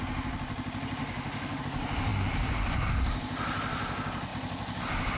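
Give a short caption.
Kawasaki Ninja 400's parallel-twin engine idling steadily at a standstill.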